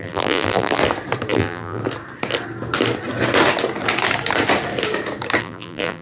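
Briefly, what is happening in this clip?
Plastic pouch of Fortune basmati rice crinkling and crackling as it is handled and squeezed, in irregular bursts.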